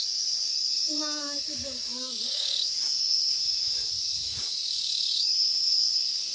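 Insects chirring in dry grass and scrub: a steady, high-pitched buzz that wavers a few times, with a brief voice about a second in.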